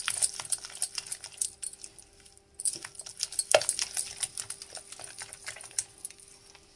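Silicone spatula stirring and folding a thick yogurt-and-spice marinade in a glass bowl: irregular soft scrapes and clicks against the glass, with one sharper knock about three and a half seconds in.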